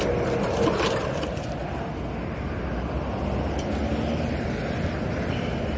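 A truck driving slowly along a dirt orchard track: a steady low engine and road rumble with wind noise, and a few light clicks near the start.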